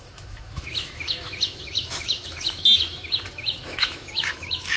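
A bird cheeping over and over in short, high chirps, about three a second, with one louder, clearer note about three seconds in.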